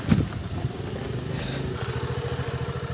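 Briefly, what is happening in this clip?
Small petrol scooter engine running steadily under load up a slope, a pulsing drone. On this climb it is short of power.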